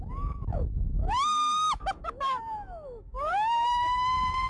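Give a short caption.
Ride passengers screaming, high-pitched, over a low rumble of wind and ride noise.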